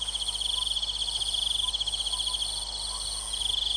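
Insects trilling steadily, a dense high-pitched chorus of fast pulsing chirrs in several layers, one of which cuts out briefly about three seconds in and comes back.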